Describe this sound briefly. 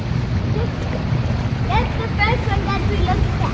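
Steady low rumble of wind buffeting the microphone.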